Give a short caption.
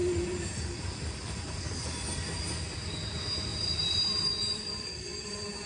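Norfolk Southern freight train rolling past, its steel wheels squealing against the rails. Several shrill tones come and go and change pitch over the steady rumble of the cars.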